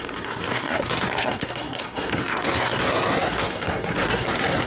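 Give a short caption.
A plastic mailer bag being torn open and rummaged through, its plastic crinkling and rustling.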